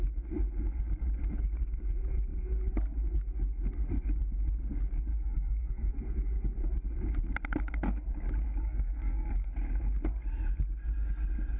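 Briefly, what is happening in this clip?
Wind rushing and buffeting over the microphone of a bicycle-mounted camera at racing speed, with the bike's tyres running on smooth concrete underneath.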